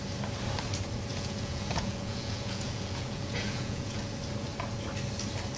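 Lecture-hall room tone: a steady low hum with a faint steady tone above it, and a few scattered small clicks and knocks.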